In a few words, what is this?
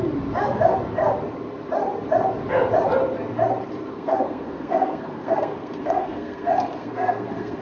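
dog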